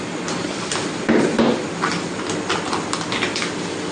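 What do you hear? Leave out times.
Crinkling and scattered sharp clicks of a plastic pouch of cooking oil being handled to open it.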